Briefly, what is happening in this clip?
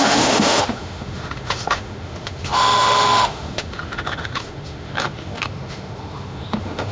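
Electric pressure washer running, its jet spraying water into the plastic wash tub of a semi-automatic washing machine.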